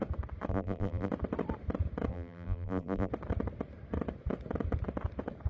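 Aerial fireworks going off in a rapid, dense series of bangs and crackles, with brief lulls about two and five seconds in.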